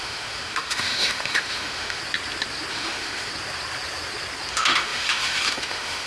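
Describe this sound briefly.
Steady high-pitched insect drone.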